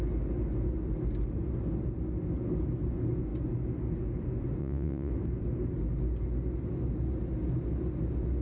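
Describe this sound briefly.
Steady road and engine rumble inside the cabin of a small car driving along at an even pace.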